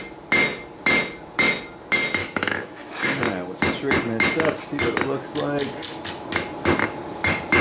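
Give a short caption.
Hand hammer striking hot steel rebar on an anvil, drawing the spoon handle out square, each blow ringing off the anvil.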